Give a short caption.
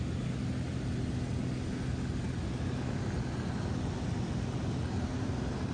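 Cessna light aircraft's engine and propeller running steadily in cruise, heard from inside the cabin as a loud, unchanging low drone.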